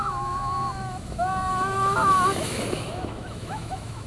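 Several people yelling long, drawn-out calls from a distance, two overlapping rounds of held shouts, with a brief hiss partway through.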